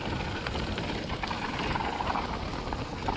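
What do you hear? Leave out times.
Wind buffeting the microphone over a steady low rumble and rattle from a mountain bike riding down a dirt trail.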